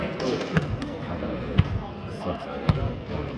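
A basketball bouncing on a hardwood gym floor, three bounces about a second apart, over voices echoing in the gym.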